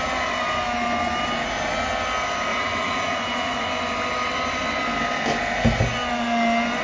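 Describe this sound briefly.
Electric hand mixer running steadily, its beaters whisking cake batter in a plastic bowl.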